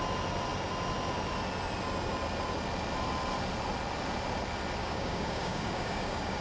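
Cessna 172N's four-cylinder Lycoming engine and propeller droning steadily in cruise, with wind noise, heard in the cabin. A faint steady high tone in the background stops a little past halfway.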